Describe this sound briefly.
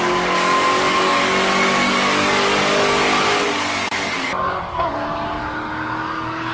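Supercharged 5.0L V8 of a 1995 Mustang fitted with a Kenne Bell 2.2L twin-screw blower at 8 psi, revving up steadily, with the blower's whine climbing in pitch along with the engine.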